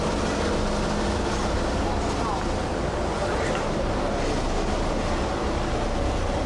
narrow street, train stops 1m from the table on the sidewalk, engine sound